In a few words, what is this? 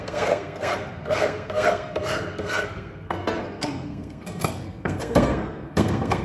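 file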